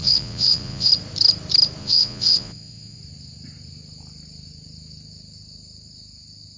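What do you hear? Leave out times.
Night-time crickets.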